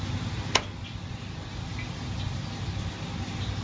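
Steady low background hum, with a single sharp click a little under a second in.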